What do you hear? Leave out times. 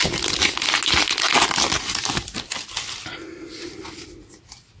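A trading card pack wrapper being torn open and crumpled by hand.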